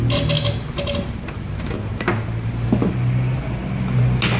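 A few separate sharp clicks and taps from hands working a soldering iron and wire against a TV mainboard, over a steady low hum. The loudest click comes near the end.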